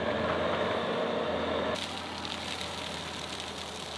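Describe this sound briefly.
Skid steer engine running steadily under work.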